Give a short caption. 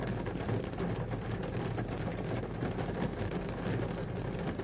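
Sudden summer rain shower falling steadily on forest trees and a wet dirt road: an even, unbroken hiss with a dense patter of drops.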